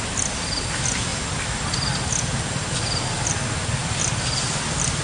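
Insects chirping: short, high chirps recurring about once a second, some as brief trills, over a steady outdoor hiss and a low rumble.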